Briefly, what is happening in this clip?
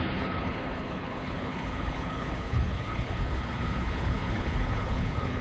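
Tractor-driven Peecon feed mixer wagon running with a steady drone and whine while it mixes a load of silage.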